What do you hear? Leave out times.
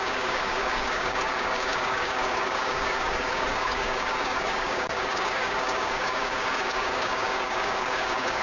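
A large crowd applauding steadily.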